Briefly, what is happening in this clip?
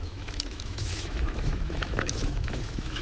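Mountain bike rolling along a dirt trail: scattered clicks and rattles from the bike over bumps, over a steady low rumble.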